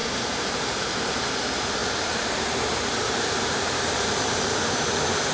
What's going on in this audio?
jet engine start, CRJ 900
You will also be able to hear the APU in the background before the engine starts because that's how airplanes work. Some airplanes just have quieter APUs.
Recorded with ICD UX560, possibly while using a deadcat.